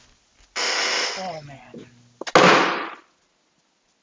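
Handling noise picked up close on a desk microphone as a person takes off a headset and gets up: a rustle about a second in, then one sharp, loud knock at about two and a half seconds that dies away quickly.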